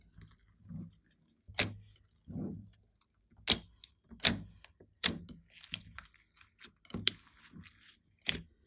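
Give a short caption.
Glossy slime being kneaded, folded and stretched by hand.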